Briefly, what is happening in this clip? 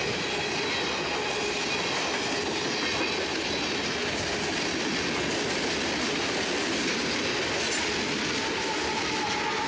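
Freight train cars (covered hoppers and boxcars) rolling past a grade crossing at close range: a loud, steady rumble and clatter of steel wheels over the rails.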